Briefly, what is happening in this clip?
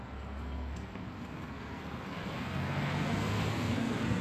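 A car driving past close by on a wet street.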